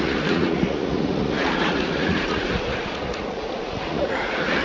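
Wind buffeting the microphone over surf washing on the rocks, with a spinning reel being cranked as a hooked fish is wound in.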